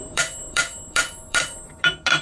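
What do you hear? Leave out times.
Hammer striking a steel eyelet-setting tool to flare eyelets through a Kydex sheath.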